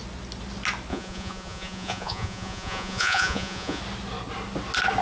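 A few light clicks and taps of small hard objects being handled: one about a second in, a short rattling cluster about three seconds in, and another near the end, over a low steady hum.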